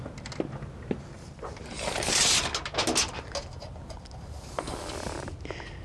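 Steel tape measure being handled and its blade run out against the door frame: quiet scattered clicks, a brief louder rasping scrape about two seconds in, then a few sharp ticks.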